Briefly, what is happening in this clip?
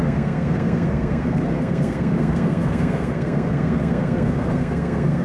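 Inside the passenger car of a Taiwan Railways TEMU2000 Puyuma tilting electric train running between stations: a steady low rumble of wheels on rail and running gear.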